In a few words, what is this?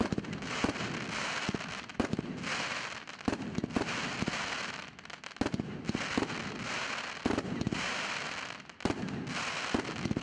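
fireworks cake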